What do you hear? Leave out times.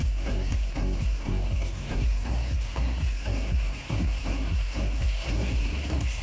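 Ground masala paste sizzling as it fries in hot oil in a kadhai.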